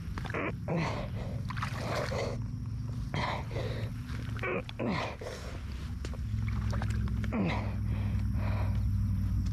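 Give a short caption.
A pit bike being pushed by hand through shallow swamp water and grass: irregular splashes and sloshing, with a few short strained grunts.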